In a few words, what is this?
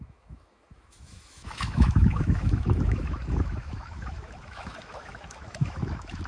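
wind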